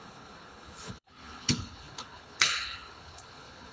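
Handling noise from a hand-held phone: a few scattered light clicks and knocks over quiet room tone, with a short rustle about two and a half seconds in. The sound drops out completely for a moment about a second in.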